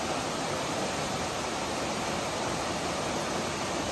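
Mountain stream rushing over rocks in a fast rapid: a steady, even roar of white water. The stream is running high after heavy rain.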